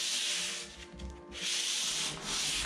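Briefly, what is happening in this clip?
Hand sanding a finished wooden tabletop with a sanding sponge.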